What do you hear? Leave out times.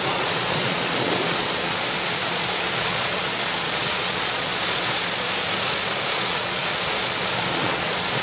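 High-pressure water spray from a pressure washer wand hissing steadily and without a break, with a faint low hum underneath.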